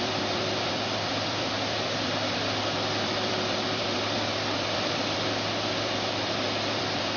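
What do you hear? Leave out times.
Very large concrete floor grinder at work: its onboard diesel engine and its rotating grinding heads on wet concrete, together with the diesel of the CAT 299D track loader moving it, make one steady, loud mechanical drone.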